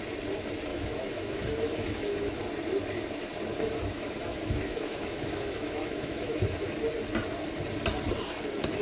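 Food sizzling steadily as it fries in a frying pan while being stirred with a wooden spatula. A few sharp taps of the spatula against the pan come near the end.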